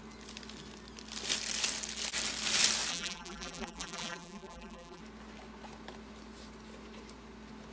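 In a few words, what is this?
plastic bag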